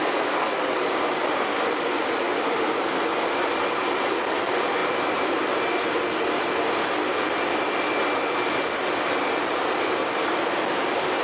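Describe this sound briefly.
Aircraft engine running: a steady, even rush of noise with no breaks.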